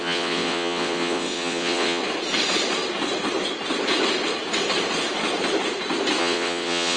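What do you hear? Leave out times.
Loaded container flat wagons of a freight train rolling past at speed. It is a continuous loud rumble and hiss of steel wheels on rail, with a running clickety-clack of wheels crossing the rail joints.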